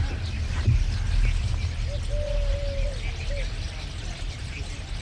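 Small birds chirping in a crop field over a steady low rumble, with a short knock about half a second in and a few drawn-out call notes in the middle.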